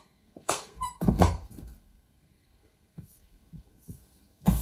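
Knocks and thumps on a cardboard box as a baby crawls into it: several in the first second and a half, then quiet with faint taps, and a sharper knock near the end.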